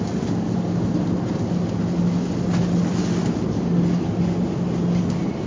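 Steady whir of the battery fan that keeps an inflatable T. rex costume blown up, with a faint hum that comes and goes and a couple of light clicks.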